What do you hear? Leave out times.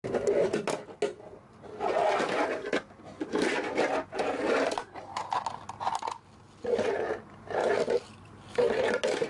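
A fingerboard clattering on a plastic Tech Deck ramp: the small wheels roll with rough noise, broken by sharp clacks of the board striking the ramp.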